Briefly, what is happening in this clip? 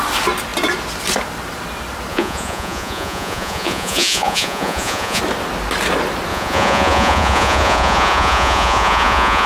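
Scattered knocks and clunks of a door and of a metal can and plastic bottles being set down on a concrete porch ledge.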